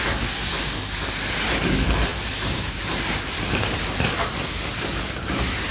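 Whiteboard eraser rubbing across a whiteboard in repeated wiping strokes.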